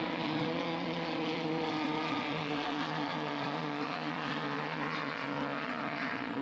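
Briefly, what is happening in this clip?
Racing powerboat engines running at full speed, a loud, steady drone whose pitch shifts only slowly.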